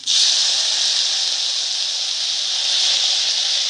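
Soy sauce hitting a hot pan of frying prawns, onion and ground spices, setting off a loud sizzle that starts suddenly a moment in and holds steady.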